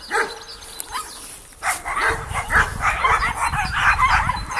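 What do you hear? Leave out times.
Dog barking and yipping in repeated short bouts, busiest in two long spells, over a low rumble.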